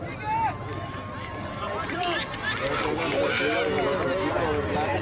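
Several voices shouting and calling out across an outdoor soccer field during play, overlapping and loudest about three seconds in.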